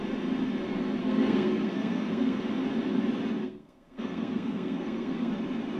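Radio static from an amateur radio receiver's speaker: a steady rushing hiss with no voice in it, as calls to the International Space Station go unanswered. It cuts out for about half a second near three and a half seconds in, then comes back.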